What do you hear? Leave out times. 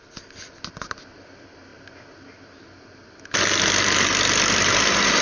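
Electric hand mixer whipping egg whites in a stainless steel bowl.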